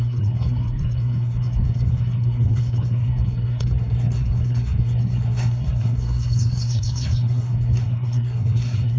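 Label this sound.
songbird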